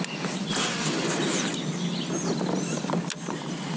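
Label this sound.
goose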